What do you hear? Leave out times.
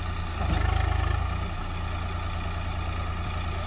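Tractor diesel engine running continuously.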